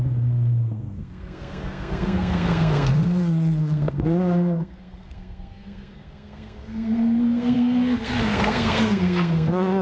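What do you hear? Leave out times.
Rally cars at race pace passing one after another on a tarmac stage. Each engine revs hard, and its pitch climbs and drops in steps as the driver shifts gears, brakes and accelerates out of the corners.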